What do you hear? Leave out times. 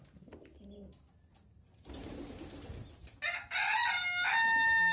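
Domestic pigeons (king pigeons and French mondains) cooing in low, repeated coos, with wings flapping now and then.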